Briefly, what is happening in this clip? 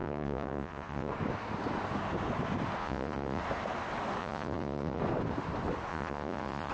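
Steady road-traffic noise from cars passing in the lanes close beside, mixed with wind buffeting the microphone in frequent gusts.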